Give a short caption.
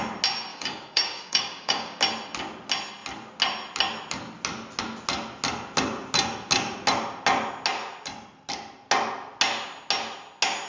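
Hammer blows on the prongs of a dinner fork clamped in a bench vise, bending them over at a right angle.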